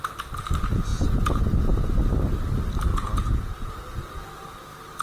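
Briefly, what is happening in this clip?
Typing on a computer keyboard: irregular key clicks.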